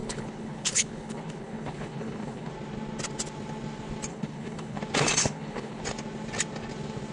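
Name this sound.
metal parts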